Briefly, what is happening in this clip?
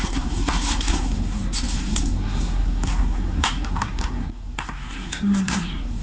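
Clear plastic takeaway food tray being handled and its lid taken off: irregular crinkles and sharp clicks of thin plastic. A steady low hum runs underneath.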